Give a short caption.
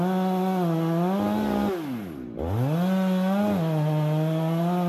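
Husqvarna two-stroke chainsaw cutting into an oak trunk at full throttle, its pitch sagging and recovering under the load.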